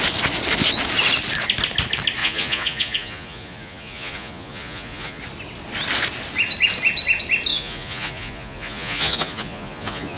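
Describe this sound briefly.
A common nightingale singing short phrases of fast repeated notes, several times. Over it, soil crumbling and rustling in gloved hands, in repeated hissy bursts that are the loudest thing heard.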